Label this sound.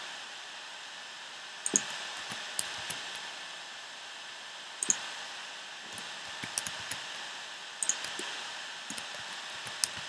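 computer mouse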